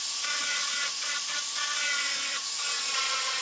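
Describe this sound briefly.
Angle grinder driving a Manpa carving attachment, running steadily while it cuts a hollow in walnut.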